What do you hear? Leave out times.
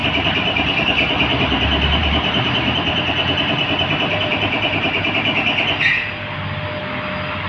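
Pressure washer running steadily, its motor and spray making a dense hiss-like whine.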